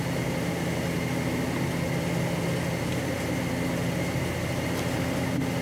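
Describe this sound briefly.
Steady low mechanical hum in the room.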